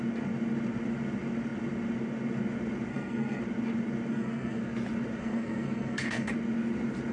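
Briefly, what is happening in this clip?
A bench fan motor running with a steady pitched hum.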